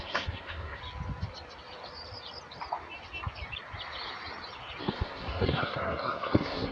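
Small birds chirping and twittering, with footsteps through grass and dull thumps from the phone being carried.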